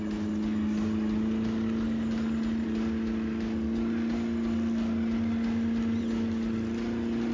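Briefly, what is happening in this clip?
A 1/8-scale RC crawler's electric motor and gearbox whining steadily as it crawls through grass, the pitch stepping up slightly a few times with the throttle.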